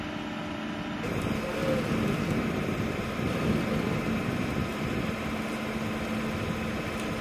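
Vehicle engine idling under a steady machinery hum inside an aircraft cargo hold. After a cut a little over half a second in, the running gets louder and fuller.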